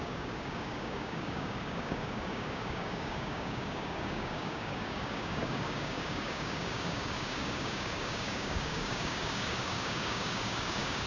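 Steady rush of falling water from a waterfall and the small cascades of the stream below it, a little louder and brighter toward the end.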